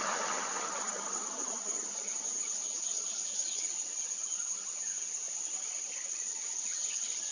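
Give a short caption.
Steady high-pitched drone of insects in the roadside scrub.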